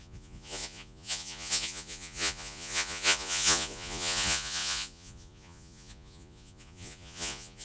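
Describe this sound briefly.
Foil trading-card pack wrappers crinkling and tearing as the packs are handled and ripped open.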